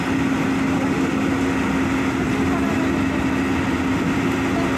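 Komatsu crawler excavator's diesel engine running steadily, with a constant droning hum.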